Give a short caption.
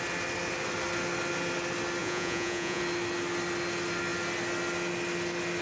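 Leather buffing and dedusting machine running with its dust-extraction blower.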